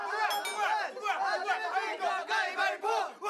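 A group of young men shouting over each other, loud and excited, with laughter mixed in.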